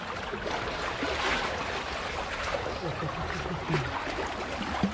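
Shallow seawater sloshing and splashing around hands working a cast net, loudest about a second in.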